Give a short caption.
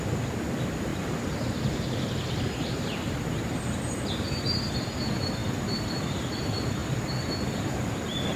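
Forest ambience: birds chirping and trilling on and off, a steady high-pitched insect drone throughout, and a steady low rush that fits the stream beside the garden.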